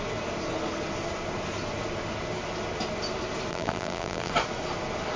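Inside a moving bus: steady engine and road rumble with a faint whine, and two light knocks or rattles about three and a half and four and a half seconds in.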